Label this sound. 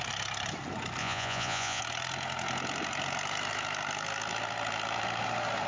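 tractor engine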